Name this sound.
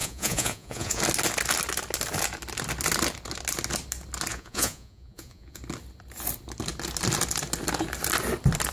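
foil bag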